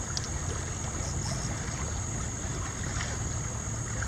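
Steady riverside ambience: water flowing in a shallow river, with a constant high-pitched insect drone and a few faint clicks.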